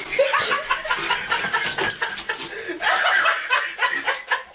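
A person laughing and chuckling in short, choppy runs, with a brief pause about halfway through.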